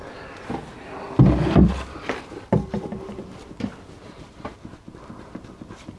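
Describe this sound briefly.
Light metallic clicks and knocks from hand work on a small steam engine's oil pump.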